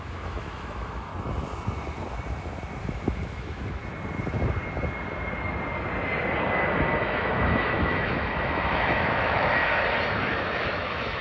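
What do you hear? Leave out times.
The four jet engines of a Boeing 747-400 freighter on final approach and flare.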